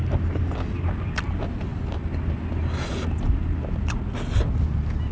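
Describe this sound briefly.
Close-up chewing and mouth sounds of a person eating by hand: irregular wet clicks and smacks with a couple of short crackles, over a steady low rumble.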